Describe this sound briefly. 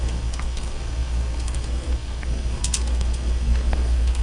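Computer keyboard being typed on, single key clicks at uneven spacing, over a steady low electrical hum.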